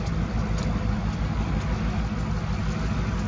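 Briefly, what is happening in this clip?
Union Pacific diesel locomotives running steadily as they move slowly past pulling hopper cars, a deep engine drone with scattered light clicks.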